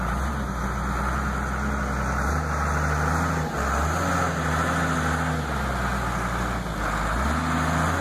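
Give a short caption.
New Holland 12D Turbo wheel loader's diesel engine running under changing load as it works dirt, its pitch rising and falling again and again.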